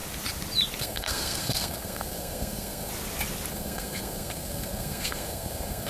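Eurasian tree sparrows at a feeding spot: faint scattered clicks and taps, with one short high chirp about half a second in.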